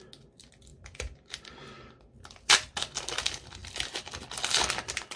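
Foil Pokémon trading-card booster pack being torn open by hand, its wrapper crinkling and tearing; the pack is tough to tear. Faint crinkles at first, a loud crack nearly two and a half seconds in, then steady crinkling.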